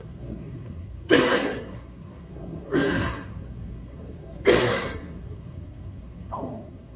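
Three loud breathy puffs, like sighs or exhales close to a microphone, about a second and a half apart, each starting suddenly and fading over about half a second, with a fainter fourth near the end.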